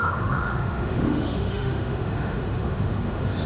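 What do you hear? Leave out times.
Birds calling.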